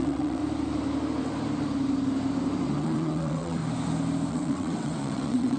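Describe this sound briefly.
City street traffic: vehicles passing on a wet road, with car horns sounding.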